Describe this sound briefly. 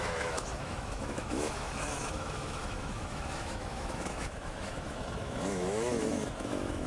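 Dirt bike engines running on a trail ride, revving up and falling back again and again with throttle and gear changes.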